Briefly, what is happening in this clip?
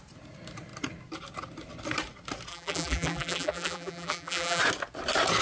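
Small cardboard box being opened by hand: flaps and tabs flexing, scraping and rustling.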